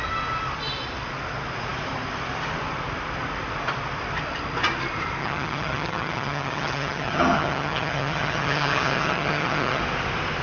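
Steady street traffic of cars and motorbikes passing, with a brief louder sound about seven and a half seconds in.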